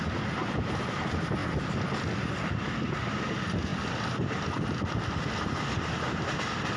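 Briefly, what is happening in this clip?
Passenger train running, heard from an open carriage window: a steady rumble of wheels on the rails with some clatter and clicks.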